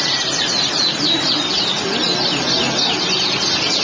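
Canaries singing in dense, continuous rapid trills of high chirping notes.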